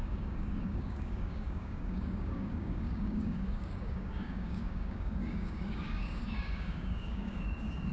Brussels, Parc Duden
Children playing, people wandering.